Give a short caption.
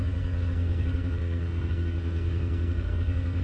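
Yamaha motorcycle engine running at low revs while the bike creeps forward, its pitch sagging and picking back up several times.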